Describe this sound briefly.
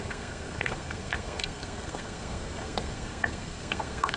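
Water splashing and trickling against a kayak.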